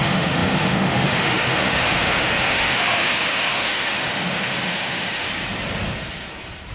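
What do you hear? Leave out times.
Steam hissing loudly out of BR Standard Class 5MT 4-6-0 No. 73082 'Camelot', blowing from low at the front of the engine by the cylinders, as with open cylinder drain cocks.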